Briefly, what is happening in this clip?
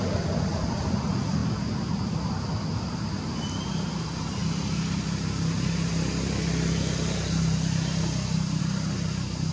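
Steady, loud running of a motor-vehicle engine or nearby traffic, a low hum under a noisy hiss.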